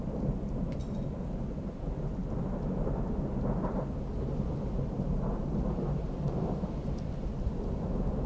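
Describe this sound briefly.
Thunder rumbling on and off in long rolls that swell and fade several times, over the steady sound of rain.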